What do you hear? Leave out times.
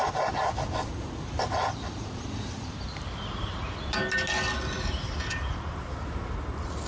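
A chef's knife cutting sausage on a wooden cutting board.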